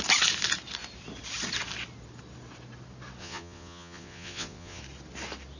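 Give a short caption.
Crinkling, rustling and tearing of plastic and paper screen-protector packaging as it is handled and opened, in several stretches with short pauses between.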